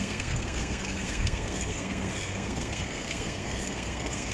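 Steady outdoor street noise while walking with a phone, with a faint low hum and a couple of dull thumps near the start and about one and a half seconds in.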